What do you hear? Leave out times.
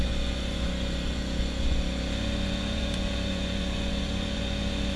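ATV engine running at a steady, moderate speed, with two sharp knocks.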